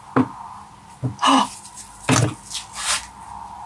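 A few short, soft knocks and handling noises of gloved hands working a silicone bath bomb mould and setting bath bombs down, with breathy exhalations in between.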